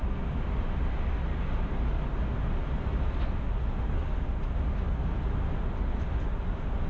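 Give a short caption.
Steady cabin noise of a Mercedes-Benz Tourismo coach cruising on the motorway: engine drone and tyre noise on a wet road.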